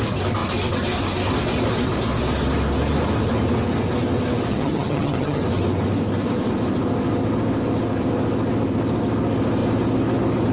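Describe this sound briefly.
1967 Pontiac GTO's new Pontiac 400 V8, bored and stroked to 475 cubic inches, running steadily.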